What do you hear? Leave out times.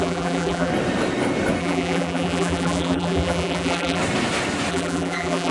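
Freight train of tank, car-carrier and hopper wagons rolling past at close range: a steady rumble and clickety-clack of wheels over the rails.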